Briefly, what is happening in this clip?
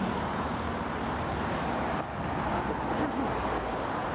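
Steady road traffic noise from cars passing on the road over the bridge.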